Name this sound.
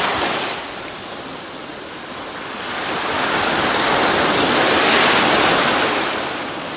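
ocean waves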